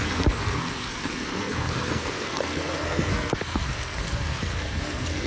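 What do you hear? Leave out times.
Rain and hail falling on wet paving and grass: a steady hiss of impacts.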